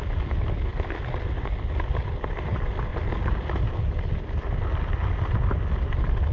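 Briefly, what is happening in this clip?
Wind buffeting the microphone while riding, over a steady gritty crunch of narrow tyres rolling through sand and dirt.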